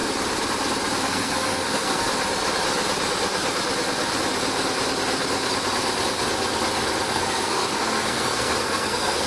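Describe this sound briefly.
BMW R1150RT's air/oil-cooled boxer twin engine idling steadily.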